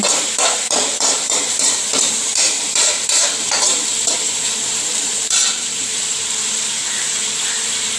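Metal spoon scraping and knocking against a metal kadai while stirring sliced onions and tomatoes frying in oil, over a steady sizzle. The stirring stops about five and a half seconds in, leaving the sizzle alone.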